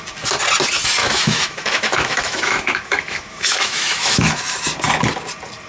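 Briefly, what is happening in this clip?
Unboxing handling noise: a plastic LED laser projector, its plastic mounting stake and power adapter lifted, turned and set down in a polystyrene foam packing tray.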